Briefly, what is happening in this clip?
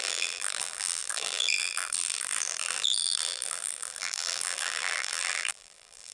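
Table tennis rallies: the ball clicks rapidly back and forth off the bats and the table, with short high pings. Three rallies.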